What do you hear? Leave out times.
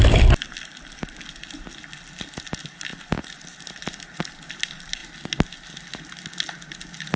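Seawater sloshing and splashing around the camera with many sharp splashes.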